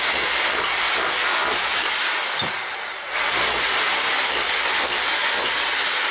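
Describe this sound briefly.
Vevor electric demolition hammer in hammer-only mode with a flat chisel, at full speed, chipping render off a stone wall.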